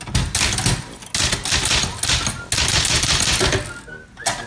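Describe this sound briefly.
Olympia SM8 manual typewriter being typed on: quick runs of sharp typebar strikes on the platen.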